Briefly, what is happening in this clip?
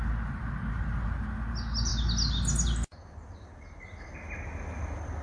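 Birds chirping in many short, quick calls, some high and some lower and trilled.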